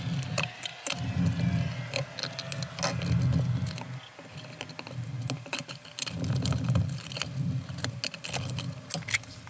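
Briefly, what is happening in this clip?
Handheld rotary tool with a small cutting bit running at high speed, a loud whine, as it grinds out the rivets of a rusty pocket knife.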